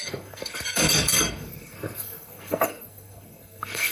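Kitchen crockery and glassware being handled on a worktop: a sharp clink, then a louder clatter about a second in, with a small knock and a last clink near the end, as a glass mixing bowl is moved away from a plated dish.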